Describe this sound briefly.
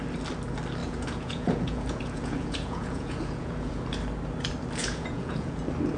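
Samosas being eaten: scattered crackles and clicks of biting and chewing crisp fried pastry.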